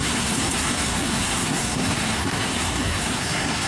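Indonesian-built PT INKA broad-gauge passenger coaches rolling away along the track: a steady rumble of wheels on rail, with a few faint clicks.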